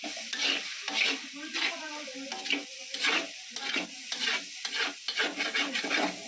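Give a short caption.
Metal spatula scraping and knocking against a wok in quick, irregular strokes while stir-frying noodles and egg, over the sizzle of hot oil.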